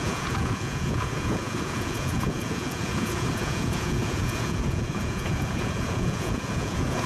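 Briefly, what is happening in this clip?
Freight train of flat wagons rolling past: a steady, loud rumble of steel wheels on the rails, with faint irregular knocks.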